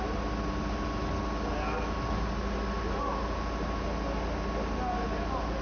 C. Canalejas, Sevilla, Spain - Trash Pickup Lorry
Andalucía, España, 7 October 2021